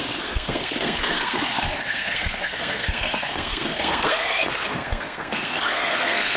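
Arrma Kraton 6S BLX electric RC truggy driving over dirt: its brushless motor and drivetrain whine rises and falls with the throttle, with sharp rising revs about four and a half and five and a half seconds in, over tyre and dirt noise.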